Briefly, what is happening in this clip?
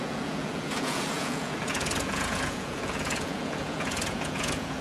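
Diesel engines of a JCB backhoe loader and a farm tractor running steadily.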